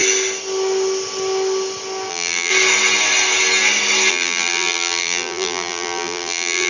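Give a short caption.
Table saw running steadily while its blade cuts across a row of wooden slats, making a series of shallow cross-cuts.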